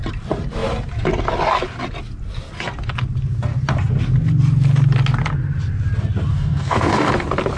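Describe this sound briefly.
Small wooden blocks clattering against each other and a plastic tub as they are tipped and stirred in liquid dye with a perforated scoop, with scraping and wet sloshing.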